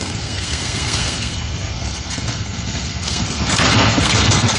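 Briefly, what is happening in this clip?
Heavy sea against a tanker's bow: a steady low rumble.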